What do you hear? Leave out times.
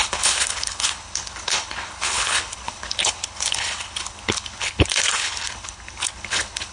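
Glossy slime with small beads mixed in being squeezed and kneaded by hand, giving irregular sticky crackles and pops of trapped air. The pops come in loud clusters with quieter stretches between.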